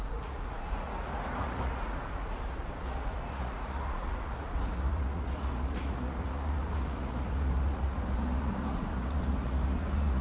Hand-rung bell in Hongik Station Underground, Seoul, South Korea
Seoul, South Korea, 4 December 2016